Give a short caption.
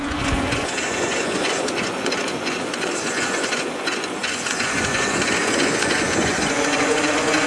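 E-bike's electric motor whining under power, its pitch rising steadily as the bike gathers speed, over a haze of tyre and wind noise.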